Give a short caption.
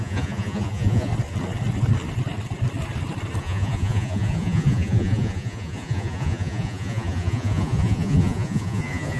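Outdoor seaside ambience: a low, uneven rumble, with faint voices of people in the background.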